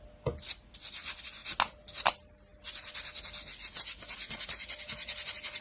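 A small brush scrubbing the printed circuit board of an electric bike charger to clean it. A few short strokes come first, then about three seconds of fast, even back-and-forth scrubbing that stops suddenly near the end.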